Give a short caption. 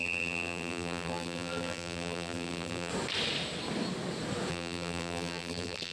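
A walking cane swung through the air in a tai chi cane form.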